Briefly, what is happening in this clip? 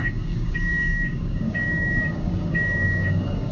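Siemens Avenio tram at a stop.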